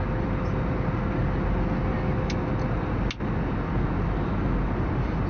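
Steady, loud cabin drone of a passenger airliner: the rushing noise of engines and air, with a faint steady hum. It dips briefly about three seconds in.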